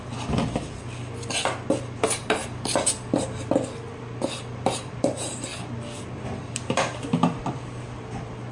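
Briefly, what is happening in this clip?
Wooden spatula scraping and tapping in a black pot as cooked egg is scooped out onto a plate: a run of quick clicks and scrapes, with a few louder clattering bursts, over a faint steady low hum.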